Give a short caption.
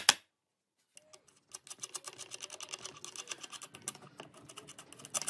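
Claw hammer tapping a steel bolt through a wooden rail.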